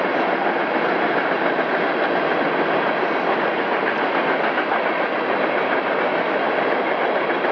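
Empty coal train hopper cars rolling past, a steady, even rush of wheel-on-rail noise.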